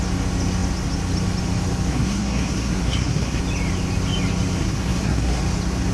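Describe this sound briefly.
DC fast charging station humming steadily while it charges an electric car at about 117 amps, with a low tone over a noise bed.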